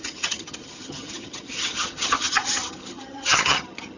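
A cardboard pencil box being opened and a bundle of wooden pencils pulled out: rustling and scraping with light clicks of pencils knocking together, loudest near the end.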